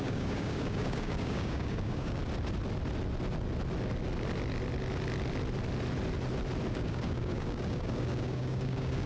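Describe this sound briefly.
Motorcycle engine running at a steady speed under loud wind rush across the microphone of a camera on the moving bike.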